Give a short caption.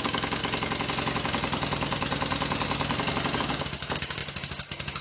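Stuart Sirius twin-cylinder, single-acting model steam engine running fast on compressed air, a rapid, even stream of exhaust beats. Its crankshaft end float has been shimmed out with two washers, and it is running smoothly.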